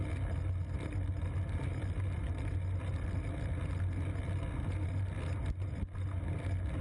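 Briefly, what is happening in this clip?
Steady wind and road rumble on a seat-post-mounted GoPro Hero 2 as the bicycle rides over wet pavement: a loud, constant low drone with an even noise above it.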